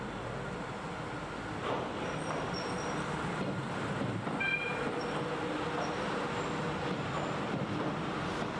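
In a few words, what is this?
subway train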